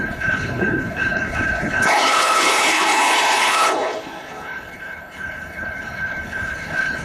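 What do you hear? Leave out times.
Air horn of a BNSF diesel locomotive leading a coal train, sounding three blasts.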